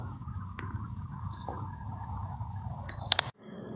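Low, steady outdoor background noise with a few faint clicks and two sharp clicks about three seconds in, then an abrupt cut to near silence.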